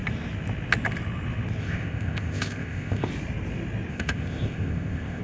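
A few small, sharp clicks of brass bolt hardware and the wooden bucksaw arm being handled and fitted together, the loudest about half a second in, over a steady low background rumble.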